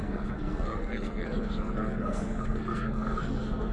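Dense, steady layered soundscape: indistinct voices over a constant low hum and a continuous vehicle-like rumble.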